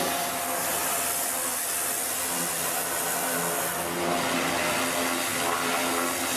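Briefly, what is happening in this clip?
Pressure washer running steadily: a dense hiss of the high-pressure water jet blasting concrete residue off a heavy machine's body, over the constant whine and hum of the washer's engine and pump.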